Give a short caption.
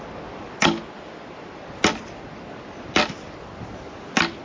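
A bamboo carport pole being pounded into the ground from its top.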